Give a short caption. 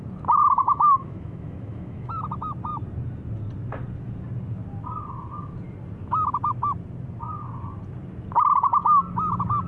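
Zebra dove (perkutut) singing.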